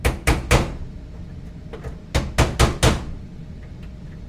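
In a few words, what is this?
hammer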